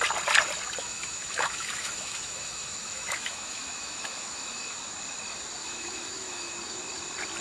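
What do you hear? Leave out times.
Hands dipping and splashing in a shallow stream while picking out snails: short, irregular splashes and trickles.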